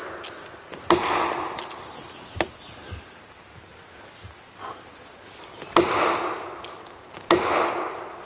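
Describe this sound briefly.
The back of an axe striking plastic felling wedges driven into the back cut of a large spruce.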